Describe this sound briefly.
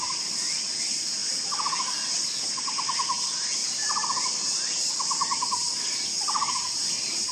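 Taiwan barbet calling.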